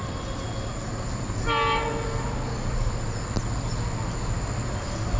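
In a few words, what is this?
train horn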